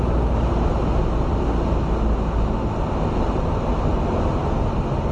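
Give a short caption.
Single-engine light aircraft's piston engine and propeller running steadily, heard inside the cabin.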